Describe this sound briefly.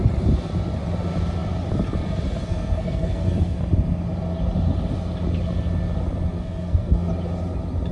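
Kubota DC70G tracked combine harvester cutting rice, its diesel engine and threshing machinery running with a steady hum.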